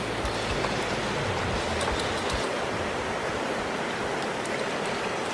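Shallow rocky trout stream flowing over riffles: a steady rush of water.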